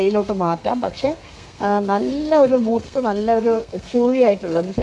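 A woman's voice talking over faint sizzling and the scrape of a metal spoon stirring thick wheat halwa in a clay pot.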